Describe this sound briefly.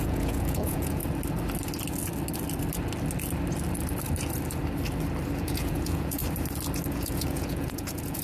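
Fingers picking and twisting at a salad dressing bottle's cap and its plastic shrink-band seal: a run of small plastic crinkles and clicks over a steady low hum.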